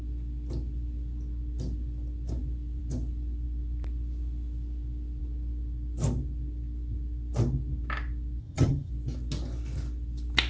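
Stiff clear jelly slime pressed and stretched by hand, giving scattered sticky clicks and pops, sparse at first and more frequent and louder in the second half. A steady low hum runs underneath.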